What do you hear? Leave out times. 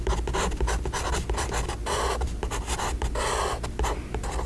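Pencil writing on sketchbook paper: a close, continuous run of short scratching strokes as words are written out by hand, over a steady low hum.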